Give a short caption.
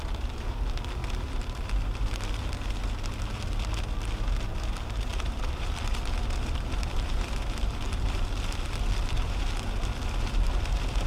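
Cabin sound of a 2010 Toyota Camry driving on a wet highway in rain: a steady low road-and-tyre rumble with the hiss of wet pavement and rain on the windshield. It grows louder as the car gathers speed on the freeway.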